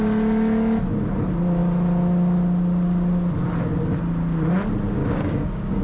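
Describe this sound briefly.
Nissan 370Z's 3.7-litre VQ V6 through a titanium Tomei cat-back exhaust while driving.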